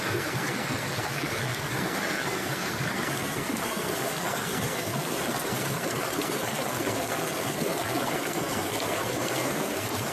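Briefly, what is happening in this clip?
Shallow rocky stream rushing and gurgling steadily, close to the water.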